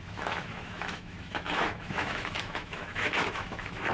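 Orange Amazon mailer bag crinkling and rustling in quick, irregular bursts as it is handled and cut open with scissors.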